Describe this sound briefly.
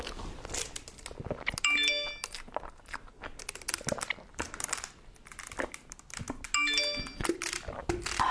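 Close-miked eating sounds: wet mouth clicks and chewing.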